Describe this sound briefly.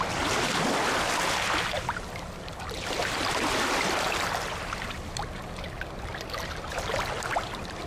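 Ocean surf: waves breaking and washing up the beach.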